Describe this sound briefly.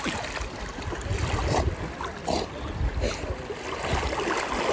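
Water splashing as a golden retriever wades and swims through shallow water, with low wind rumble on the microphone.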